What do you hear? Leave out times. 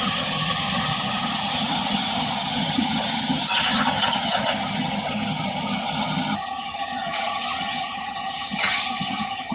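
Vegetables sizzling as they stir-fry in a metal pan, with a steady hiss.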